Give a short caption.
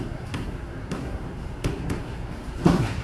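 A pen tapping and clicking against the glass of an interactive touchscreen display while numbers are written.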